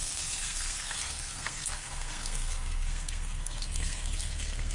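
Thin coconut milk poured from a jug into a hot pan of sautéed shallots and green chillies, a steady pour with the liquid sizzling and crackling as it hits the pan.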